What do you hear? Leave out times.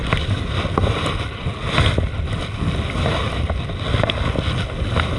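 Sea kayak being paddled on choppy salt water: paddle blades dipping and splashing, water slapping and lapping against the hull, with wind rumbling on the microphone.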